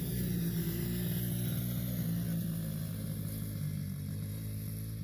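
Small single-cylinder engines running steadily at low revs: a Honda XR50 mini dirt bike ridden slowly, with a Coolster 125 ATV's engine also running.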